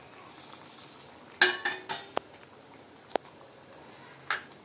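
Coconut-milk prawn curry simmering in a pan with a faint steady hiss. A steel plate clatters against the pan or stove about one and a half seconds in, followed by two sharp ticks and another metallic clink near the end.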